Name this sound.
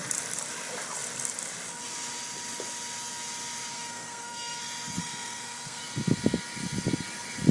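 sprinkler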